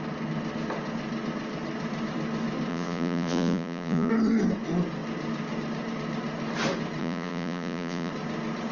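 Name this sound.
metal shaper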